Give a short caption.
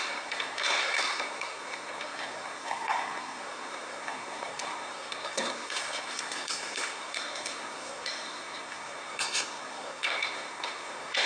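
Irregular small clicks and taps of hand work on the 3D printer's aluminium frame: a screwdriver turning a small adjustment screw while the nozzle height is being set.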